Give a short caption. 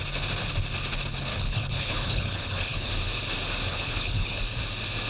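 Ferrari 458 Spider's 4.5-litre V8 running steadily as the car drives, its note stepping up and down a few times, under heavy wind and road noise on an outside-mounted camera.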